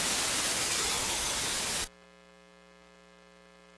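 Scanner radio static between transmissions: a steady hiss that fades slightly, then cuts off suddenly about two seconds in as the squelch closes.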